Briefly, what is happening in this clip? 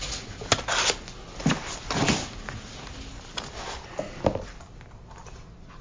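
Handling sounds at a shoemaker's bench: leather and tools rustling and clicking in short scattered bursts.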